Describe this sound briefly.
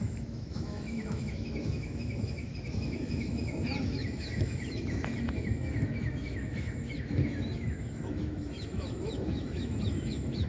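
Many birds chirping and calling together in short, quick notes, over a steady low background rumble.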